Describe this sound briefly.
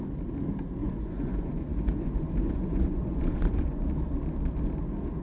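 Steady wind rush on a handlebar-mounted camera's microphone, with bicycle tyres rumbling on asphalt at riding speed and a few faint ticks.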